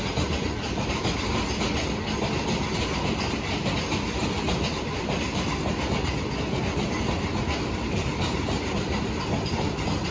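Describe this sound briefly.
Freight train wagons rolling past, a steady heavy rumble with continuous wheel clatter over the rail joints.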